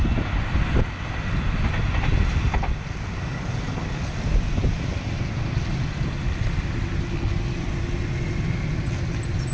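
Motorbikes and a small pickup truck driving across a railway level crossing, their engines running at low speed over a steady low rumble.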